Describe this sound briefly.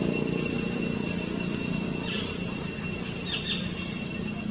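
Steady high insect drone made of two thin unbroken tones.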